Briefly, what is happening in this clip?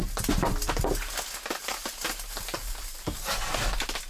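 Split firewood logs knocking against each other as they are stacked by hand.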